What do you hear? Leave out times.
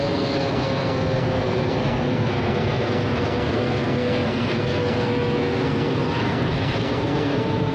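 Loud, steady engine drone whose pitch sinks slowly.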